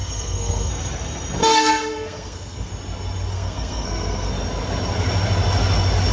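Passenger train running at speed, a steady low rumble from the rails and coach, with a short horn blast about a second in.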